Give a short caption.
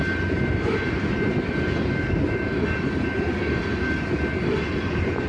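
Loaded coal gondolas of a long freight train rolling steadily past close by: a continuous heavy rumble of wheels on rail with a light clickety-clack and a few faint knocks, and thin steady high tones running through it.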